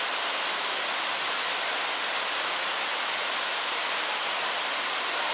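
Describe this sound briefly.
Steady, even hiss-like noise with no distinct sounds standing out.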